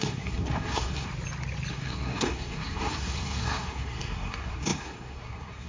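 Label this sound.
hoe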